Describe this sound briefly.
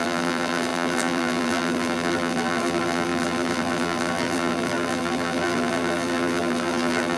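Film projector running steadily, its motor and film-advance mechanism making an even, unbroken mechanical hum.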